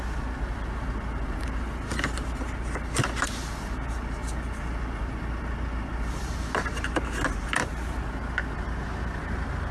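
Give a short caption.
Low steady hum inside the cabin of an Audi A5 with its 2.0-litre TFSI four-cylinder idling.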